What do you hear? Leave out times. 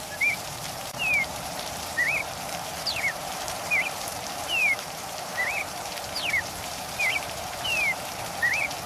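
Steady rain with a cardinal singing over it.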